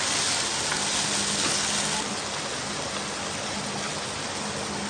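Grated pumpkin frying in a pan, stirred with a wooden spatula: a louder scraping, rustling hiss for about two seconds, then a steady low sizzle as the pan sits on the heat.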